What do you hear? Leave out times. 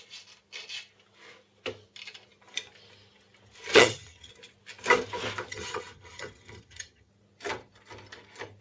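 Irregular metal clicks, taps and rattles from handling and screwing together aluminium extrusion parts as a C-beam Z-axis actuator is fitted to a CNC gantry.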